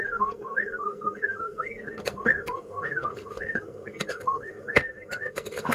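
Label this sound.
whistling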